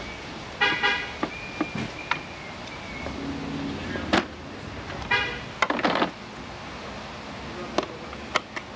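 Hand-tool work on a car's front bumper and grille as its bolts are taken out: scattered sharp clicks and knocks, and two short squeaks, one about half a second in and one about five seconds in.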